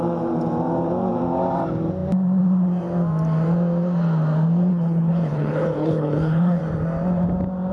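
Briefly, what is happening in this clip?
Lada VFTS rally cars' four-cylinder engines revving hard at full attack, the pitch climbing and dropping over and over with gear changes and lifts. It is several passes joined by abrupt cuts.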